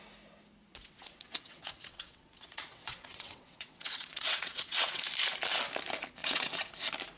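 Wrapper of a Panini Adrenalyn XL trading card pack being torn open and crinkled by hand, a dense crackling that starts about half a second in and is loudest from about three and a half to six and a half seconds in.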